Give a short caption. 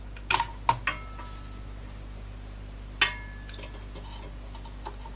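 A few short, irregular clicks and clacks of plastic test-lead hook clips and probes being handled and hooked onto the circuit board of an open amplifier, over a steady low hum.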